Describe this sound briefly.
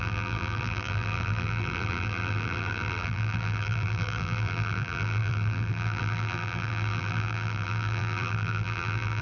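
Desert race car's engine running hard at speed, heard from inside the open cockpit, with a steady drone and road noise. There is no break from start to finish.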